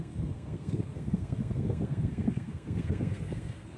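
Wind buffeting the microphone: an uneven, gusty low rumble.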